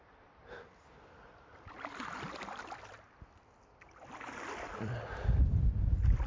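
Kayak paddle strokes swishing and splashing in the water, twice, a couple of seconds apart. Near the end a low wind rumble buffets the lavalier mic.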